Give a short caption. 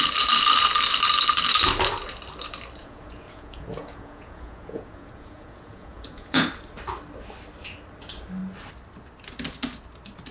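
Computer keyboard being typed on, single keystrokes clicking irregularly. Three short bursts of clinking rattle stand out.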